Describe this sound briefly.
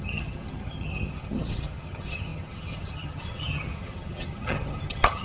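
Plastic comb being drawn through a ponytail of long hair.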